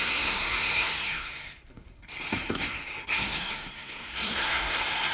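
Power drill boring a hole in a Sterling 10.5 differential housing, for the e-locker's wire. It runs steadily, stops a little under one and a half seconds in, a few light knocks follow, and near the end it spins up again.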